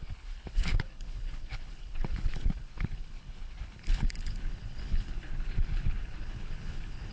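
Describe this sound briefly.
Mountain bike riding fast down a rough dirt singletrack, heard from on the bike: a continuous low rumble and rattle of tyres, chain and frame over the ground, broken by several sharp knocks from hard hits on the trail.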